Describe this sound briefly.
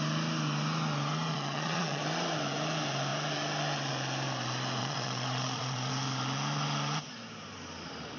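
International super farm pulling tractor's diesel engine at full throttle, pulling a sled.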